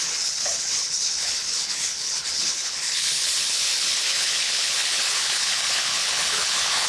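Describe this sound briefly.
Scattered knocks and clatter of kitchen work.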